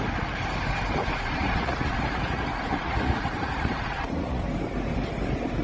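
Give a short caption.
A car driving along a winding road, heard from inside.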